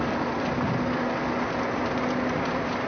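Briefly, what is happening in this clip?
Steady mechanical running noise: a constant low hum with an even rush and faint scattered ticks over it.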